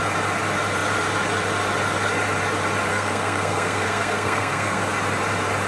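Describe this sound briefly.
Zanussi ZWF 1621 W front-loading washing machine running on a rinse: a steady low hum with an even hiss over it.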